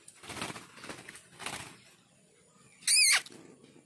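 A short, loud, high-pitched squeal about three seconds in, its pitch wavering and then dropping quickly at the end. Two softer rustling noises come before it.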